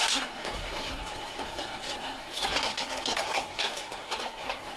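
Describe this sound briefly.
Scattered light clicks and knocks of hand tools and metal hardware against a wooden plank door, coming in small clusters over a steady background hiss.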